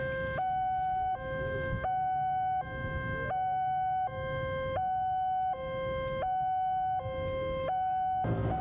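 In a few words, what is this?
crossing alarm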